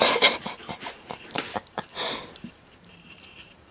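A Jack Russell terrier rolling and wriggling on her back on a carpet, making a run of short scuffling noises over the first two and a half seconds.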